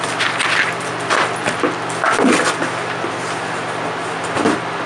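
Cardboard box and plastic packaging handled by hand while unpacking: irregular crinkles, rustles and light knocks, the loudest about two and a half seconds in, over a faint steady hum.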